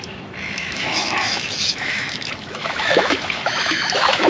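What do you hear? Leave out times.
Fishing reel being wound in with a fish on the line beside a kayak.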